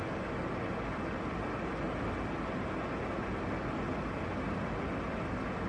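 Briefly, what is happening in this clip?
Steady jet airliner cabin noise.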